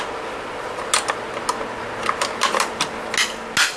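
Metal clicks and clacks of an M1 Garand's trigger group and trigger guard being worked back into the stock, ending in two sharp, loud snaps in quick succession a little after three seconds in.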